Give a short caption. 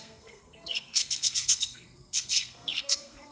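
A flock of budgerigars chattering. Repeated clusters of shrill chirps rise over a steady background of warbling calls.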